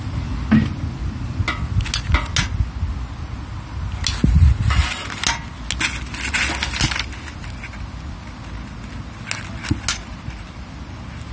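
Piezo igniter of a blue long-nosed butane utility lighter clicking repeatedly, about eight sharp clicks spaced irregularly, with a brief hiss near the middle; the lighter is not yet catching.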